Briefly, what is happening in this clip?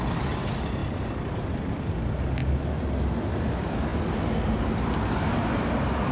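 Steady road traffic: cars driving through a street junction close by, a continuous rush of tyres and engines with a strong low rumble.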